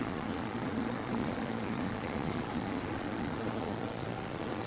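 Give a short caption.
Reef aquarium system running: a steady trickle and flow of water over a constant low pump hum.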